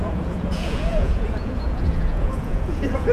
Innsbruck, vogelweide, Waltherpark, Österreich - Frühling im Waltherpark/vogelweide
walther, park, vogel, weide, leise musik, jogger, reden, lachen, husten, fahrradweg, fahrradketten, gitarre, singen, glocken, käfiggeräusch, fußball gegen gitter, waltherpark, vogelweide, fm vogel, bird lab mapping waltherpark realities experiment III, soundscapes, wiese, parkfeelin, tyrol, austria, anpruggen, st.